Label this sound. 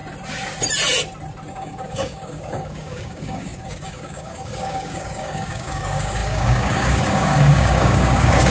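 truck engine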